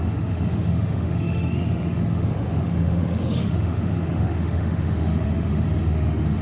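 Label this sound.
train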